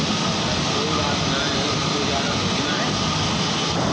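Roll-fed printing press for paper-cup blanks running with a steady, dense mechanical noise.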